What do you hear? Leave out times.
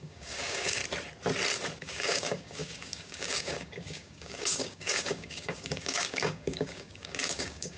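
Hands squeezing crunchy orange bead slime.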